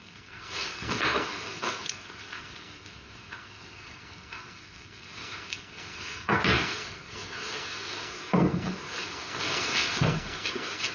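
Handling noise of small plywood star knobs with metal screws and washers: a few sharp knocks and clicks as the parts are fitted together and set down on a wooden workbench, with paper-towel rustling over the last few seconds.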